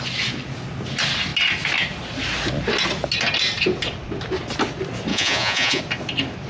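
Metal hardware and a wrench clinking and rattling in about three short clusters of sharp clicks, as the rear axle nut and washer are fitted and tightened on the trike's rear wheel.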